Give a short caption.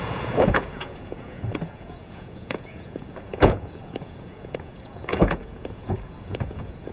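A 1930s-style sedan drives up, its engine and tyre noise growing louder.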